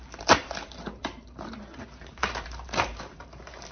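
Plastic mailer bag crinkling and tearing as it is opened by hand, with a sharp rip about half a second in and another near three seconds.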